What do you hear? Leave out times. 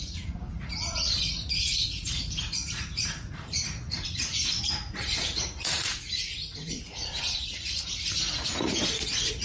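Small birds chirping steadily in the background.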